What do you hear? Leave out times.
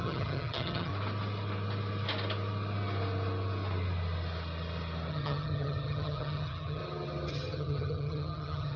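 Hitachi Zaxis 225USR excavator's diesel engine running under heavy hydraulic load as its grapple lifts a huge log, labouring with a weight it can barely raise.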